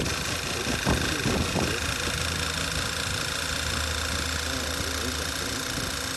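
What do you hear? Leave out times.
Volkswagen 2.0 TSI four-cylinder engine idling steadily, running smoothly on a freshly replaced PCV oil separator.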